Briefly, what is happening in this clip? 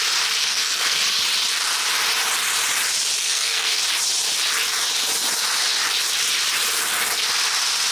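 Steady rushing hiss of a model train's wheels rolling along the rails, picked up close by a camera riding on a wagon.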